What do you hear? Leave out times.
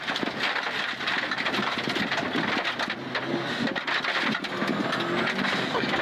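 Rally car at speed on a gravel stage, heard from inside the cabin: a loud, constant crunching and clatter of gravel striking the underbody, with the engine note rising and falling underneath.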